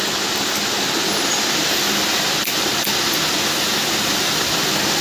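Steady hiss of room noise with two sharp clicks about a third of a second apart near the middle.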